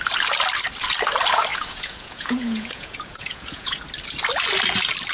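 Water splashing and trickling as long hair is rinsed by hand in a shallow creek, then streaming and dripping back into the creek as the wet hair is wrung out about three and a half seconds in.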